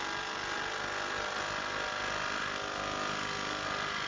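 Klein BAT20-CD brushless impact driver hammering steadily and without a break as it drives a large lag bolt with a 3/4-inch head into wood with no pilot hole, the tool working under heavy load.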